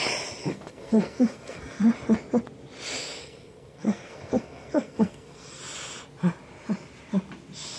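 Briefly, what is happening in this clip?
Small dog making short, wheezy grunts in quick runs, with a few longer breathy huffs between.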